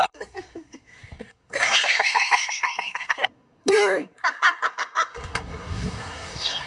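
A person laughing hard in quick, evenly repeated bursts, then more short laughter. Near the end, a low rumble with a few short high falling squeaks over it.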